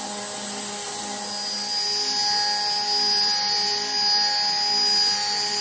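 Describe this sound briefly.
CNC router spindle with a 1/4-inch two-flute upcut spiral end mill helically boring a bolt-head relief hole into a cast aluminum plate, a steady high spindle whine under the cutting noise.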